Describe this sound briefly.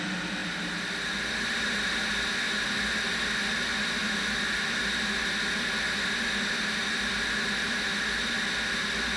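Steady in-flight drone of a Van's RV-10's piston engine and propeller, mixed with airflow noise, picked up by a wing-mounted camera.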